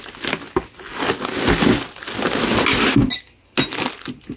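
Plastic poles being pushed into the sockets of a plastic organizer tray: irregular light knocks and clicks of plastic on plastic with some rustling, and two sharper clicks about three seconds in.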